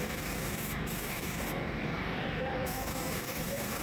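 Compressed-air paint spray gun hissing steadily as it sprays paint onto a metal sheet. Its high hiss drops out briefly about a second in, and again for about a second in the middle.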